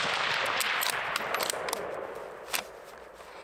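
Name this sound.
rifle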